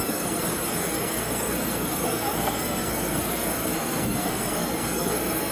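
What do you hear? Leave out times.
Taiwan Railways EMU500 electric train standing at the platform with its equipment running.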